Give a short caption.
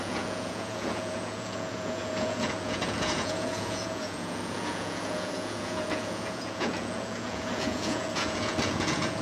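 Heavy diesel demolition excavator running steadily under load.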